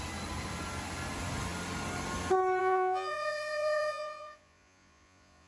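A passing train rumbling heavily, stopping abruptly about two seconds in. A train horn then sounds two notes, a short lower one followed by a longer higher one.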